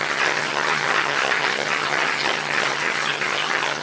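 Audience applauding: dense, steady clapping from many hands, with a faint steady low hum underneath.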